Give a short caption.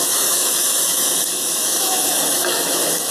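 Chopped tomatoes and browned onions sizzling in hot oil in a pot, a steady hiss while they are stirred with a wooden spoon.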